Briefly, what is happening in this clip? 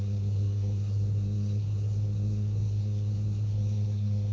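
Navion light aircraft's piston engine and propeller droning steadily, heard inside the cockpit on approach to a grass strip.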